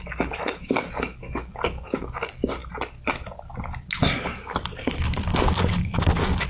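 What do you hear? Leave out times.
Close-miked chewing of a turkey shawarma in grilled lavash: many small irregular clicks.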